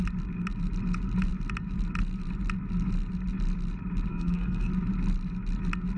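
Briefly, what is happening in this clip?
Small motor running steadily as the bike cruises along: a constant low hum with higher whining tones above it, holding an even pitch.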